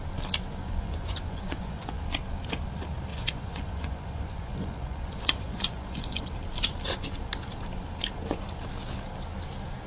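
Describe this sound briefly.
Small, scattered clicks and crunches of eating close to the microphone.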